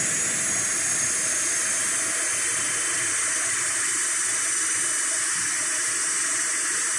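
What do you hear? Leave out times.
ATR 72 turboprop engine running at the stand: a loud steady hiss with a high turbine whine.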